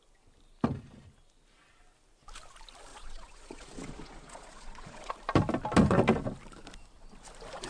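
Small boat on the water: water noise and irregular knocks against the hull, quiet at first and loudest about five and a half seconds in.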